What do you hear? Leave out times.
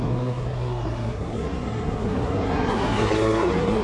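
Street traffic.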